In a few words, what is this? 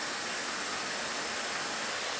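machine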